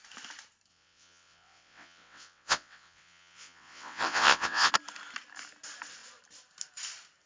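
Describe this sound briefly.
Airsoft gunfire.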